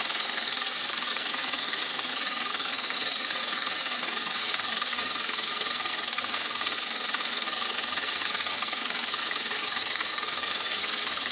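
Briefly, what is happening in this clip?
CNC milling machine spindle running with a small end mill cutting a clear plastic block, a finishing pass cleaning up the rough cut. A steady high whine over an even hiss, unchanged throughout.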